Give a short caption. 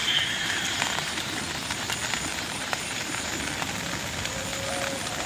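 Light rain falling: a steady hiss of drizzle with scattered small ticks of drops on wet ground and puddles.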